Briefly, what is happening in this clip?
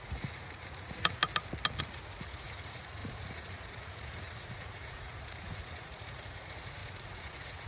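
A metal spoon clinking against small glazed clay pots as tomato paste is knocked off into them: single clinks early on.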